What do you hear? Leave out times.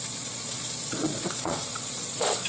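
Sliced mushrooms sizzling in olive oil in a multicooker's nonstick pot on the sauté setting.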